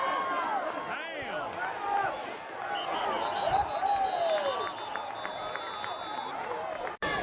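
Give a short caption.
Football spectators in the stands shouting, cheering and talking over one another as a play runs.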